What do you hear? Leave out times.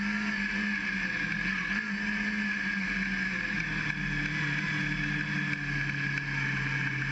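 Formula SAE race car's engine, heard close from a camera mounted on the car.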